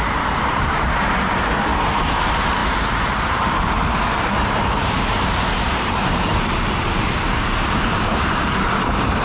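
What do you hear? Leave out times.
Road traffic on a city street.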